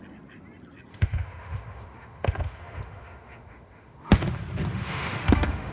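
Aerial firework shells bursting: four sharp booms, the loudest a little past four seconds in, followed by more than a second of hissing noise.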